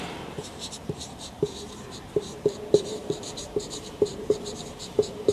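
Marker pen writing on a whiteboard: a string of short, irregular squeaks, one with each stroke of the pen.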